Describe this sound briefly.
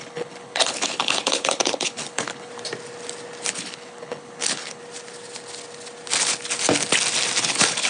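Thin plastic food-prep gloves crinkling and rustling as hands rub seasoning into raw chicken pieces.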